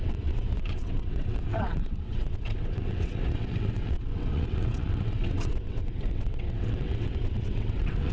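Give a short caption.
Four-wheel-drive vehicle crawling down a steep, rutted dirt track, heard from inside the cabin.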